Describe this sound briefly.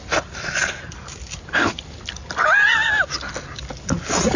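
Close-up chewing and gnawing on braised chicken on the bone, with scattered soft crunches and clicks from the crunchy, chewy meat.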